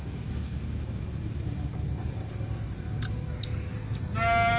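Steady low rumble with a few faint clicks of chewing. Near the end comes a short call held on one high pitch.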